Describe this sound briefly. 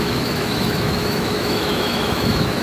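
Crickets chirping in a steady high-pitched night chorus, with a steady low hum and faint hiss underneath.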